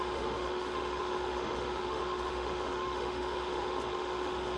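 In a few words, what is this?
fume extractor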